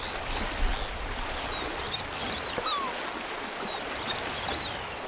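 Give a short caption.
Water rushing and lapping as a steady hiss.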